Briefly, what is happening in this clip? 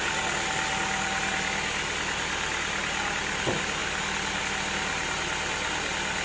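Band sawmill running steadily with no cut under way: the machine's drive and blade give a constant mechanical noise with a few steady tones.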